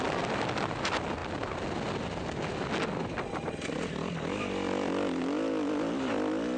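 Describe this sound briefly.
Motocross dirt bike engine, heard from on board, revving up and down over and over as the rider accelerates and backs off around a dirt track, with a constant rush of noise over it.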